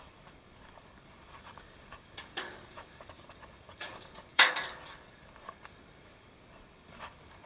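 Wire-mesh crab trap being handled on a wooden pier deck: a few sharp metallic clatters, the loudest about four and a half seconds in, with light rattles and knocks between them.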